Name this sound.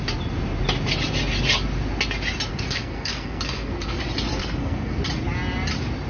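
wok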